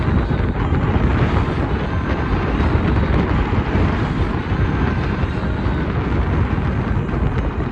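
Strong wind buffeting the microphone: a steady rushing noise with a deep, fluttering rumble.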